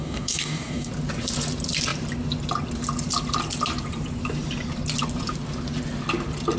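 Water from a lab sink faucet splashing and dripping as a paper coffee filter is wetted under the stream: irregular faint splashes, most of them in the first half, over a steady low hum.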